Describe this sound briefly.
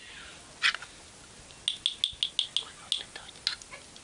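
Metal spoon clinking and tapping against a small cup and the rim of a metal pot as thick maize porridge is scooped and packed into the cup: sharp ringing taps in quick clusters of three to five, repeated several times.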